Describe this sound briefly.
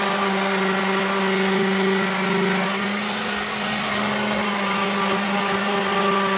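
Electric hand sander running over the dried coat on an alloy wheel rim: a steady motor hum that dips briefly now and then as the tool is pressed and moved.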